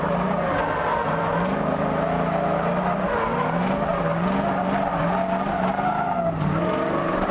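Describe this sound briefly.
Drift car engine revving hard, its pitch rising and falling again and again through the slides, with tyres squealing and skidding, heard from inside the car's cabin.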